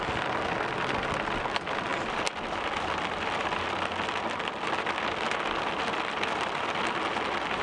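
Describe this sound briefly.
Heavy rain falling on a car's roof and windshield, heard from inside the moving car, with the car running on the wet road underneath.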